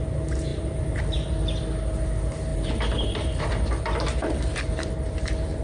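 Outdoor ambience of scattered short bird chirps over a low steady rumble, with a cluster of sharp clicks a little past halfway.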